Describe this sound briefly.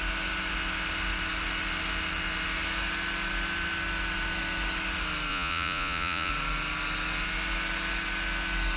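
Rotax engine and propeller of a powered parachute running steadily in flight, with the pitch dipping slightly a few times.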